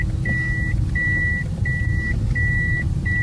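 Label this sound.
reversing beeper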